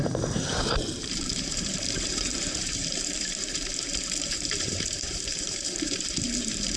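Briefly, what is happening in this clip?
Underwater sound picked up by a scuba diver's camera.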